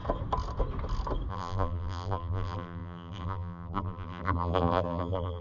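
The dry, stiff two-stroke engine of a 1980 Harley-Davidson golf cart is being turned over by hand. It gives off repeated sharp metallic clicks, about two a second, then a stretch of scraping and rubbing near the end. The engine is short of oil and not yet turning freely.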